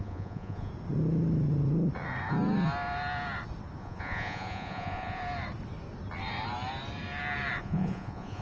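Cow-shaped dog toy giving out a recorded moo three times, set off by a cocker spaniel playing with it. Each moo lasts about a second and a half, and the first one begins low.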